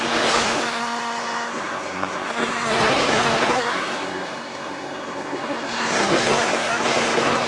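Water rushing and splashing past a moving ferry's hull, with wind on the microphone, swelling and easing three times.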